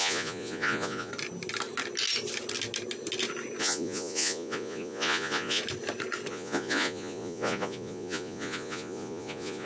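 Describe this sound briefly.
Aluminium foil crinkling and rustling in scattered bursts, with sharp clicks and taps among them, over a faint steady hum.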